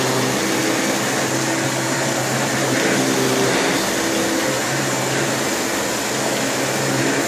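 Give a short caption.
Hoover Supreme Power Drive upright vacuum cleaner running steadily while it picks up shredded paper from carpet.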